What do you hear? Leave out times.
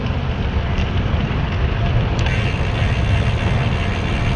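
Steady wind buffeting on an action camera's microphone from a bicycle riding at about 13 to 16 mph, mixed with tyre noise on asphalt, deep and rumbling, with a few faint ticks.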